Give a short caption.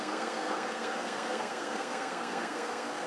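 Countertop blender motor running steadily with its lid off, chopping cooked chickpeas into a thick tahini liquid to make hummus.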